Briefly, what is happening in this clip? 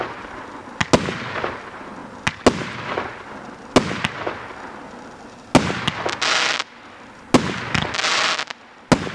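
Joker Fireworks JFC19 "Wow!" fireworks battery firing shot after shot.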